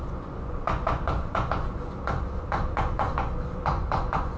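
Chalk writing on a chalkboard: a string of short taps and scratches, about two to three a second, as each stroke lands.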